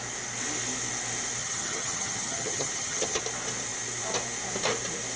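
KitchenAid Ultra Power Plus stand mixer running steadily, its beater turning through chocolate cake batter in a glass bowl, with a few light ticks around the middle.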